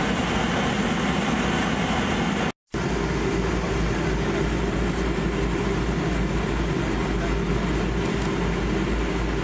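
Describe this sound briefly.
Steady loud cabin roar inside a Boeing 707 in flight, from its jet engines and the airflow.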